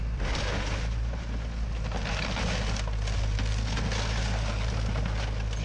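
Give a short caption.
Hyundai excavator demolishing a wood-framed house: the machine's engine runs with a steady low hum while its bucket and arm tear into the structure, with repeated bursts of wood cracking, splintering and crashing as pieces break and fall.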